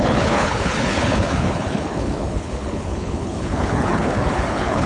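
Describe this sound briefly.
Small waves washing up onto a sandy beach, with wind buffeting the microphone.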